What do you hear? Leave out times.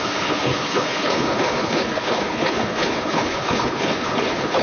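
LVD Delta 1250 CNC turret punch press running. A steady machine hum plays while the sheet table moves.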